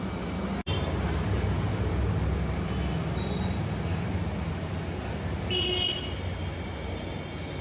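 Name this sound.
hand tools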